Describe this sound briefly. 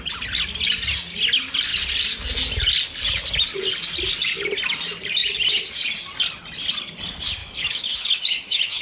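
A flock of budgerigars calling all at once, a dense, continuous chatter of rapid high chirps, warbles and squawks over one another with no pauses.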